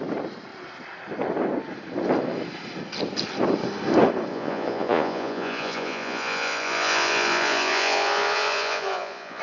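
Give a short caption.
Race-tuned MG-B GT's dry-sumped, naturally aspirated 4.6-litre Rover V8 racing up a hillclimb course, revving hard through the gears, its note rising and falling as it approaches and passes. Heard in three stretches from different spots along the road.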